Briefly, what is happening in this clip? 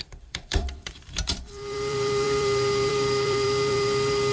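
A few sharp clicks and knocks.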